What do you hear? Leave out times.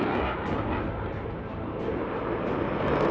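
Jet noise from a Spanish Air Force F/A-18 Hornet's twin F404 turbofans in display flight, swelling and fading in waves, with a shifting, sweeping tone as the jet moves across the sky.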